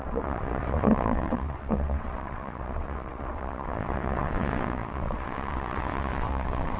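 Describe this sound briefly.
Wind buffeting the microphone of a camera riding on a windfoil, a steady low rumble with a rush of water underneath and a few short knocks.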